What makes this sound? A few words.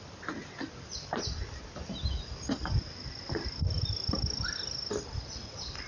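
footsteps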